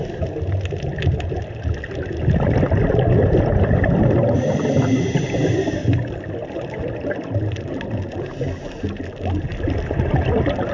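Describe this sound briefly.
Scuba regulator breathing heard underwater: a short high hiss on each of about four inhalations, with a low bubbling rumble of exhaled air and water throughout.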